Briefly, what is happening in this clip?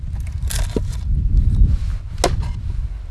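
Dry wood or brush snapping.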